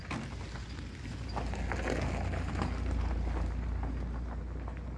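Low rumble of wind and handling noise on a phone microphone, with a patch of crackling rustles and crunches about one and a half to three seconds in.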